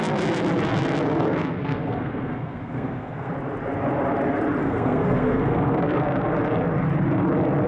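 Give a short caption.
The twin jet engines of an F/A-18C Hornet fighter in a display flight.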